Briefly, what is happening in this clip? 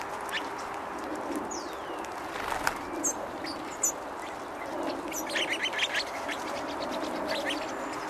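Small songbirds chirping in short, scattered calls.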